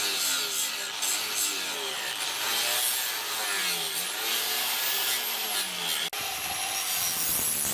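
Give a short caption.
Handheld angle grinder grinding a steel knife blade, its pitch wavering as the disc is worked along the edge.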